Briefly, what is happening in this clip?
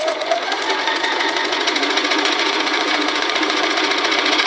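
Bernina sewing machine stitching a seam through thick canvas.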